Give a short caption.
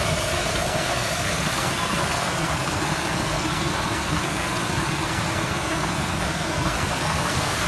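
Small creek running and splashing down a short rocky cascade.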